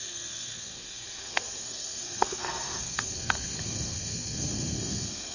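Steady hiss of compressed air from a leakdown tester escaping out of a Subaru EG33 flat-six's crankcase breathers and dipstick tube, with a few faint clicks. Air that blows through to the crankcase like this means the cylinder is leaking very badly past the piston rings.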